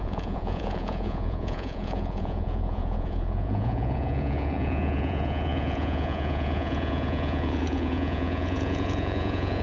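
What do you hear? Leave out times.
A 7.3 Powerstroke V8 turbo-diesel with a 3-inch straight pipe, running and moving off, getting louder through the clip.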